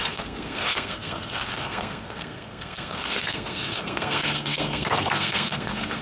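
Pages of a handmade paper junk journal being turned and handled: scattered dry paper rustles and light flaps, with a sharper one about a second in and more in the second half.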